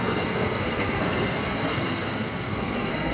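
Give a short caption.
Empty coal hopper wagons rolling past, their steel wheels rumbling steadily on the rails.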